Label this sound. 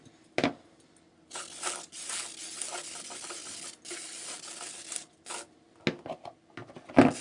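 aerosol spray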